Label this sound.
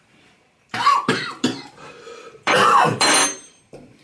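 cough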